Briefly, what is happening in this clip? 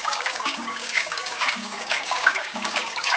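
Tap water running into a glass bowl in a stainless steel sink while hands rub and squeeze chunks of raw goat meat, with irregular splashing throughout: the meat being rinsed clean.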